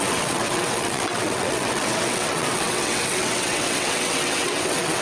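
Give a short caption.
Steady, even din of a busy city street.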